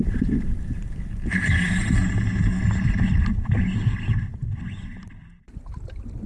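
Underwater water noise: a low, continuous rumble of moving water, with a louder rushing hiss from about a second in until about five seconds in, then quieter.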